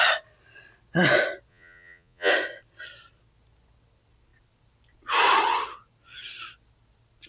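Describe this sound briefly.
A man breathing hard after a set of weighted hyperextensions.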